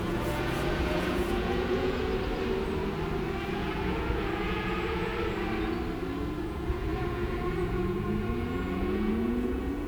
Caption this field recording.
600cc practice ... odd numbers ... Bob Smith Spring Cup ... Olivers Mount ... Scarborough ... open lavalier mics clipped to sandwich box ...